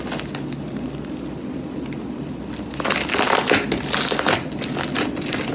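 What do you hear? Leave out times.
Fluffy slime being squeezed, kneaded and pulled apart by hand, giving bursts of sticky crackling and popping clicks with quieter stretches between.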